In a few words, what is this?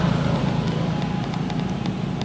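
vehicle engine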